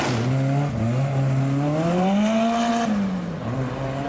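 A modified car's engine and exhaust accelerating: the engine note holds briefly, climbs steadily in pitch for about two seconds as it revs up, then drops back as the revs fall near the end. A short burst of noise comes right at the start.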